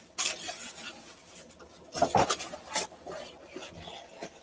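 A few short rustles and knocks of things being handled, likely card packs and sleeves, about half a second, two seconds and three seconds in.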